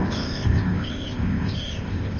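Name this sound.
bird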